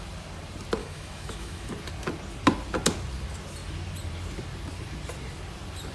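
Lid of a clear plastic storage box being handled and pressed shut: a few sharp plastic clicks and knocks, one about half a second in, the loudest a little before the middle and two more just after it.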